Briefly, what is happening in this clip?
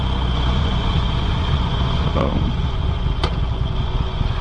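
2008 Harley-Davidson Sportster 883L's air-cooled V-twin running steadily under way.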